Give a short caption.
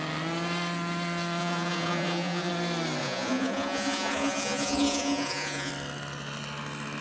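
Radio-controlled model airplane's small fuel-burning engine buzzing at high throttle.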